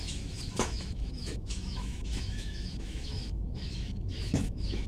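Small birds chirping in short, high, falling notes, a few a second, over a steady low background rumble; a sharp knock about four and a half seconds in.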